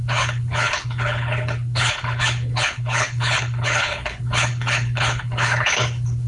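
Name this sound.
camera handling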